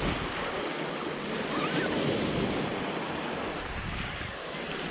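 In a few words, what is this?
ocean surf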